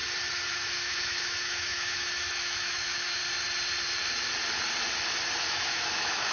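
Ryobi cordless drill running steadily with its bit pressed against a bare hard-drive platter, grinding and scratching across the metal disc: a steady hissing scrape over an even motor note, which drops a little in pitch about halfway through.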